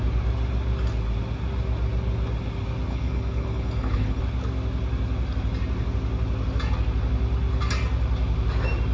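Excavator's diesel engine running steadily, a low, fast-pulsing throb with a steady hum over it. A few short clicks and a brief squeak come near the end.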